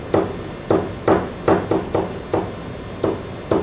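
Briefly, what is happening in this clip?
A pen writing on a whiteboard: a quick, uneven run of short taps and scratches as words are written, in clusters with brief pauses between.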